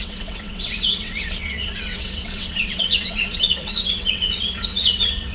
Botanischer Garten, Philosophenweg, Oldenburg - roosters, pidgeons, a water pump
Oldenburg, botanical garden, a place in the shadow behind the bird house, between a aquarium with an Axolotl and the birdhouse. Two roosters communicating.
(Sony PCM D50, Primo EM172)
Oldenburg, Germany